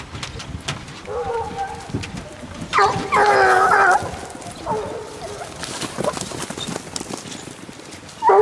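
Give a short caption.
Bear hounds baying on the chase of a black bear.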